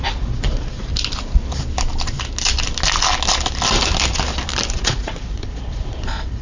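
A foil trading-card pack being torn open and its wrapper crinkled, with a sharp snap about three and a half seconds in. Light flicks and clicks of cards being handled come before and after the tearing.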